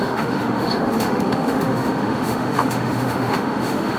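Steady road and engine noise inside a moving van's cabin, with a few faint clicks.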